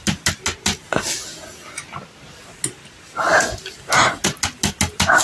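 Silicone pop-it fidget toy being pressed, its bubbles popping in quick runs of sharp clicks: a fast string in the first second, a few lone pops, and another fast string near the end.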